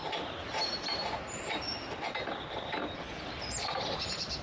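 Scattered light clicks and taps of metal parts being handled as a grab rack bracket and its bolts are fitted to a motorcycle's rear frame, about eight in all. Birds chirp faintly between them, with a quick run of chirps near the end.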